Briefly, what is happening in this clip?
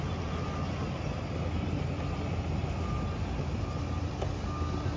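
Heavy diesel machinery running with a steady low rumble as a dump truck tips its load.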